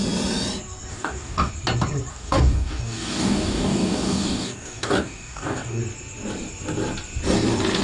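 Metal snake hook and tongs scraping and rubbing against bamboo poles and a wooden rack, with a few sharp knocks as the metal strikes the wood.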